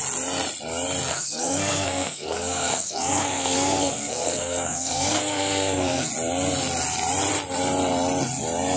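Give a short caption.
Husqvarna 542RBS backpack brush cutter's two-stroke engine revving up and down over and over while its nylon trimmer line cuts grass.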